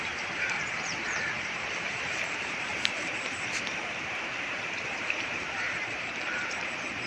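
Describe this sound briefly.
Steady rushing of floodwater flowing across flooded fields, with a few faint short calls over it.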